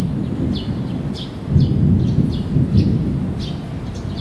in the Park, Thunder sound
Zoom H2n MS+XY
Taipei City, Taiwan, July 2015